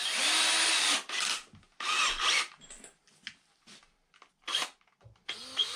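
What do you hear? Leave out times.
Ryobi 18-volt cordless drill drilling into a brass part clamped in a vise.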